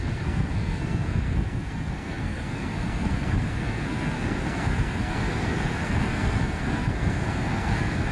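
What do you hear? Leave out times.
Heavy typhoon-driven surf breaking and crashing on a beach, a continuous wash of breaking waves. Strong wind buffets the microphone, adding a steady low rumble.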